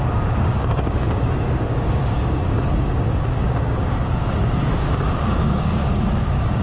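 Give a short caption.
Motorcycle riding along a road: a steady low rumble of its engine and of wind over the microphone, with a faint wavering whine.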